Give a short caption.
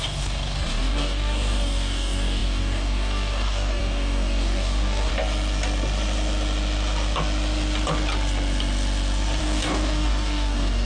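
JCB Sitemaster backhoe loader's diesel engine working under load as the backhoe digs.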